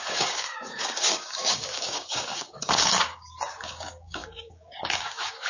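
Irregular rustling and crinkling handling noises close to the microphone, with a louder crunching tear about three seconds in.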